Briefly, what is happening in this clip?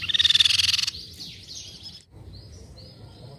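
Crescent-chested babbler singing.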